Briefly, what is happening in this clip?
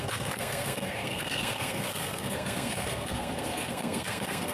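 Dry sand-and-cement clump crumbled by hand, giving a gritty crunching with scattered sharp crackles, and fine powder and small pieces falling into a container of dust.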